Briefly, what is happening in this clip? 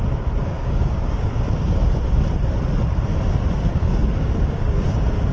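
Steady low road and engine rumble heard from inside a car travelling at highway speed.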